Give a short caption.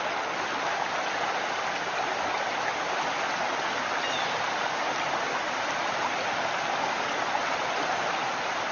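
Steady rushing of a small mountain stream running over rocks.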